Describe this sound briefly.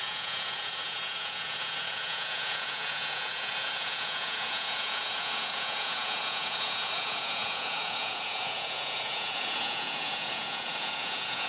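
Plasma torch of a CNC plasma cutter cutting a metal pipe held in a rotary chuck.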